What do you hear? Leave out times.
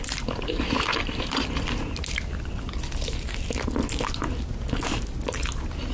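Close-miked eating of roast chicken: biting into the meat and chewing, with many short wet smacks and clicks.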